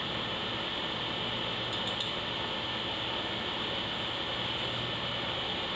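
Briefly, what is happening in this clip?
Harrison lathe running steadily while a tap in the tailstock chuck is fed into a part in the spinning chuck.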